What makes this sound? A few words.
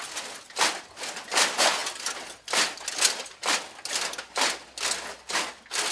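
costume rattle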